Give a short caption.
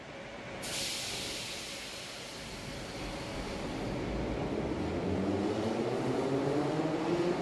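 Vintage Soviet-era Moscow metro train pulling out of the station.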